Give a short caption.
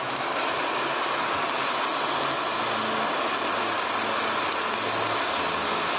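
Gas blowtorch flame burning with a steady, loud rushing noise as it heats a pan of popcorn kernels.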